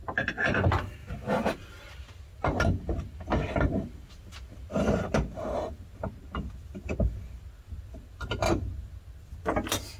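Aluminium injection-mold plates being handled and clamped in a metal drill-press vise: irregular clanks, knocks and metal-on-metal scraping, with the louder knocks about half a second in and about two and a half seconds in.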